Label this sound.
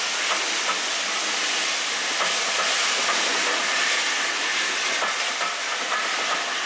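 steam train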